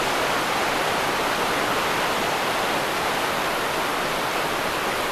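A brook running high and fast: a steady, unbroken rush of water.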